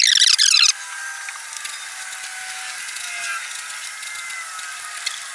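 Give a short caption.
Hand trigger spray bottle spritzing liquid.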